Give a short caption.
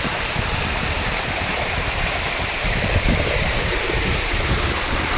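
Water of a small waterfall and stream rushing and splashing over rocks.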